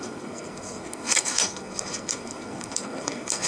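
Layers of crumpled cardstock-weight designer paper rustling and crackling as they are handled, in a few short crinkles starting about a second in.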